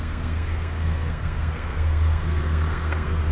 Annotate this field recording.
walking in the Street, Sony PCM D50 + Soundman OKM II